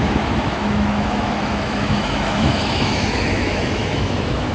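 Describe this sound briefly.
Road traffic on a town street: vehicles passing.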